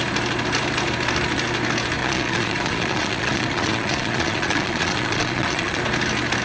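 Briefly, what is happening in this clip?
A Logan 10-inch metal lathe running steadily while single-point threading internal 8 TPI threads in aluminum.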